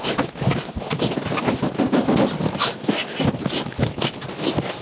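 Irregular knocks and thumps with light rustling as the table top and wooden bed panels are moved and set down by hand, working a table that is stuck.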